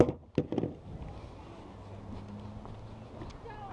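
Three sharp knocks within the first second as fishing gear and a plastic bucket are handled, then a quieter stretch of outdoor background with a faint low hum.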